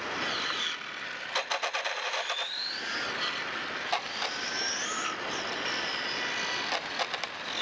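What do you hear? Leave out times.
Onboard sound of a 1/5-scale radio-controlled motorcycle's motor, its whine rising in pitch again and again as the bike accelerates, under heavy wind rush on the onboard microphone. A few sharp knocks come through.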